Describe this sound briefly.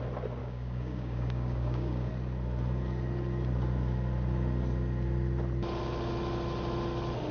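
Skid-steer loader's engine running steadily while it moves pallets of blocks, its low hum stepping up and down in pitch several times as the load and throttle change.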